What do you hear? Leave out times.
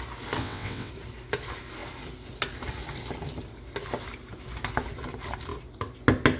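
Wooden spatula stirring turnip chunks through sizzling masala in an aluminium pressure cooker, knocking and scraping against the pot.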